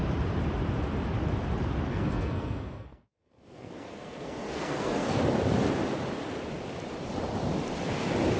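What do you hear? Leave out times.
Heavy storm surf breaking, with wind buffeting the microphone.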